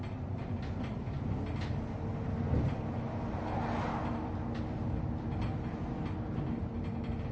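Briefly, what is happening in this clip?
A MAZ-215 articulated city bus heard from inside while it is under way.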